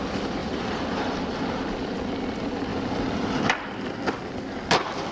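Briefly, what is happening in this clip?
Skateboard wheels rolling steadily over concrete.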